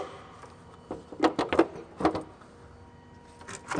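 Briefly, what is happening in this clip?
Scattered metal clanks and knocks as the fan shroud and parts are handled.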